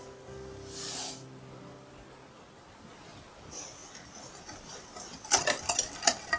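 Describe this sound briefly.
Wire whisk stirring flour and cocoa in a glass bowl: soft scraping with quick light taps of the wires against the glass.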